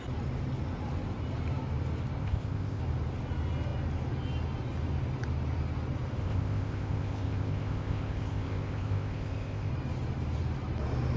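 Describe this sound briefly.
Tour coach's diesel engine running with a steady low hum, amid street traffic.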